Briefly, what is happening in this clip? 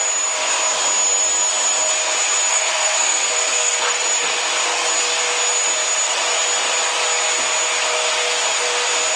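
Canister vacuum cleaner running steadily with a constant high whine as its floor nozzle is pushed over a tiled kitchen floor.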